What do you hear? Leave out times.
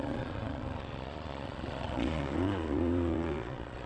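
KTM 500 EXC-F dirt bike's single-cylinder four-stroke engine running at low speed.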